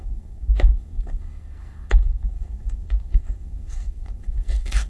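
Hands working open a taped cardboard parcel: low bumps and knocks of handling, two sharp clicks about a second and two seconds in, then a scratchy rustle and tearing of tape and packaging near the end.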